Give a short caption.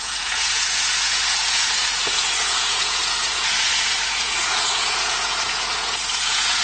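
Battered shrimp tempura deep-frying in a pot of hot oil: a steady, dense sizzle of bubbling oil.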